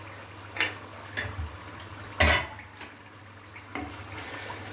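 A few clinks and knocks of cookware against a pan, the loudest about two seconds in, then a wooden spatula stirring the simmering meatball qorma sauce.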